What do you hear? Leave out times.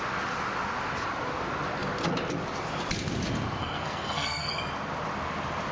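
Steady road traffic noise, with a few short handling knocks and a couple of brief engine hums from passing vehicles.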